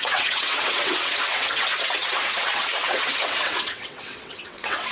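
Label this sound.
water splashing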